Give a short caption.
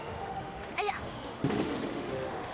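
Badminton play: sharp racket-on-shuttlecock hits and the patter and squeak of shoes on the court floor, over steady chatter and hits from neighbouring courts, echoing in a large hall.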